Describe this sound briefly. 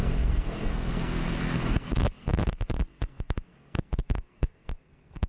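Boeing 787-9's Rolls-Royce Trent 1000 jet engines running steadily at taxi power, with a low hum.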